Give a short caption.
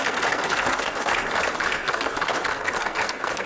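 Audience applauding.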